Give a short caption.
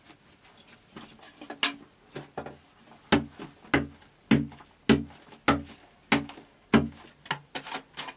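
A hand hoe chopping and scraping into soft rock and dry earth.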